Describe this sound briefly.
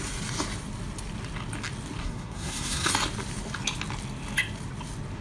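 Wet mouth sounds of a whole cooked octopus being stuffed into the mouth and chewed: squelching and sucking with scattered small clicks, over a low steady rumble.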